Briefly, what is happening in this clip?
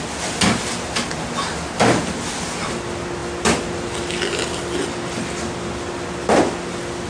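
Irregular knocks and clatters of kitchen handling, about a dozen spread through the stretch.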